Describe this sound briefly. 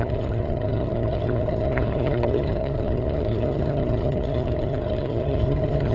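Bicycle rolling along a rough asphalt path, heard from a camera riding on the bike: a steady rumble of tyres and wind under a steady hum. A few sharp clicks or rattles stand out.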